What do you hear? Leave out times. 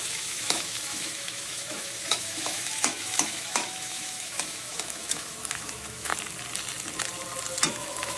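Sliced bitter gourd sizzling in hot oil in a metal wok, with a metal spatula stirring it and clicking and scraping against the pan many times.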